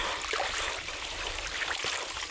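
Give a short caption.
Shallow river flowing and trickling.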